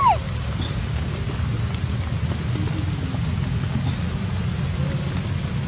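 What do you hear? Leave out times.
Steady rain falling on forest foliage.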